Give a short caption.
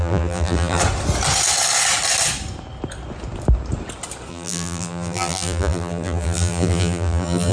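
Ceramic plates, spoons and forks clinking at a dining table.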